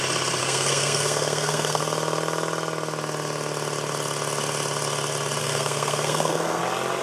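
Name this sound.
truck engine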